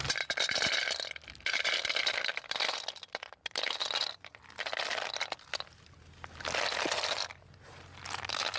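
Freshwater snail shells clattering and scraping against a metal basin in about six bursts of dense rattling.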